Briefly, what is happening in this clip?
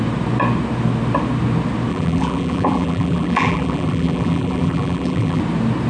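A handful of light, sharp clicks and ticks from handling fine wire ribbing and tools at a fly-tying vise.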